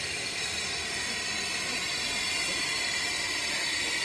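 Steady hiss of steam from the Mh.4 narrow-gauge steam locomotive as it pulls slowly into the station.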